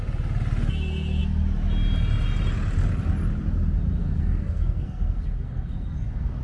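Street traffic: a motor vehicle's engine runs close by, its rumble growing louder for a few seconds as it passes, with two short high tones about one and two seconds in.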